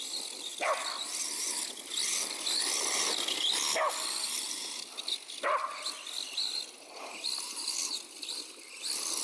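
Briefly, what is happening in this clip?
Shetland sheepdog barking over and over while it chases, short sharp barks often coming two or three in quick succession, over the steady high hiss of the small RC car running across the grass.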